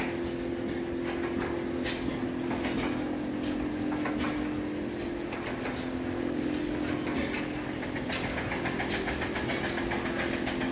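Antique hit-and-miss stationary engines running: irregular firing pops about once a second over a steady mechanical hum. A faster ticking clatter comes in about two-thirds of the way through.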